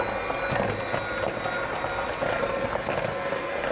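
Krups electric hand mixer running steadily, its beaters briefly stirring flour into a butter-and-egg cake batter in a plastic bowl.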